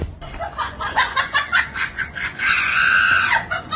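People laughing in quick bursts, with one long, high-pitched shriek about two and a half seconds in.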